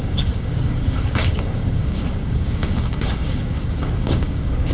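Boxing gloves smacking against focus mitts during pad work: a few separate sharp smacks a second or more apart, the loudest near the end, over a low steady rumble.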